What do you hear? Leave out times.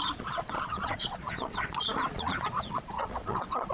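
Free-range chickens clucking as they feed in grass alongside Muscovy ducks.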